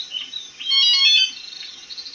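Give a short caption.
Birds chirping.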